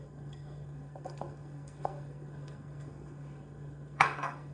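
Cauliflower florets tipped from one glass bowl into a glass bowl of batter, with a few soft knocks of glass against glass, then one sharp glass clink about four seconds in as the emptied bowl is set down. A steady low hum runs underneath.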